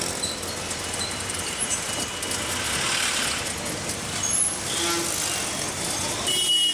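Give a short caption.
Auto rickshaw riding through city traffic: its small engine running with road and street noise, heard from inside the open cabin.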